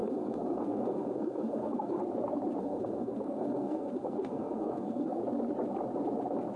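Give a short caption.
Steady bubbling, churning water noise with no breaks.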